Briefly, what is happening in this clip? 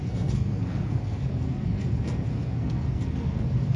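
Loaded shopping cart rolling over a polished concrete floor: a steady low rumble from the wheels, with a few light clicks and rattles now and then.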